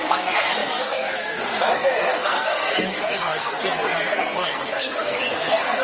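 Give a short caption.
Many people talking at once: the steady chatter of a crowd of party guests.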